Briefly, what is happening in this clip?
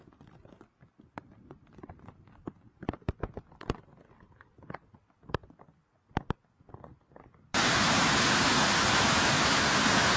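Flash floodwater gushing through a street. For most of the stretch it comes through faint and choppy, dropping in and out with scattered crackles.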